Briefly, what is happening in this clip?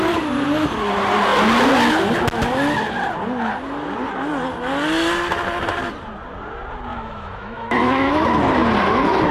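Two drift cars battling in tandem, engines revving up and down over and over as the drivers work the throttle, with tyres screeching as they slide sideways.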